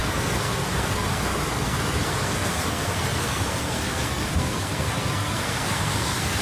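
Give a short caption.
Steady road traffic of cars and motorbikes passing, a continuous low rumble.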